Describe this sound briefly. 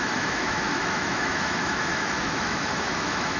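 Steady noise of an automatic french fries processing line running.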